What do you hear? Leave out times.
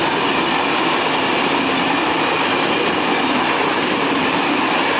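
SNCF Téoz passenger train hauled by an electric locomotive, passing at speed: a loud, steady rush of wheels on the rails.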